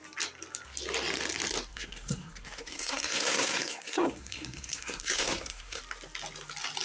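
Plastic bubble-wrap packaging rustling and crinkling in irregular bursts as it is handled and pulled open by hand.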